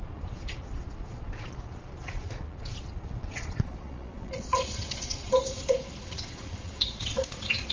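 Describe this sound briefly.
Oil in a pot sizzling and spitting as thin slices fry in it.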